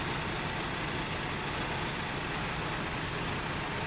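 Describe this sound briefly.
A fire engine's engine running steadily and loudly, driving the pump that feeds the hoses.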